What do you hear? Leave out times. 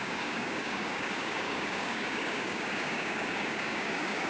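Creek water running over small cascades and stepped rock ledges.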